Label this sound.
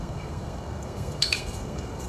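click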